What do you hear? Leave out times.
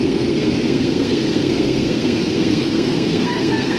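Cabin noise inside the cargo hold of a Lockheed C-130T Hercules: its four Allison T56 turboprop engines and propellers running in a loud, steady hum.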